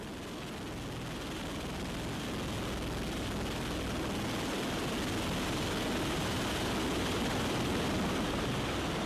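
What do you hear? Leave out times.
MV-22B Osprey tiltrotor's rotors and engines heard from inside the cabin with the rear ramp open: a loud, steady rushing roar with a low rumble underneath, mixed with wind through the open ramp.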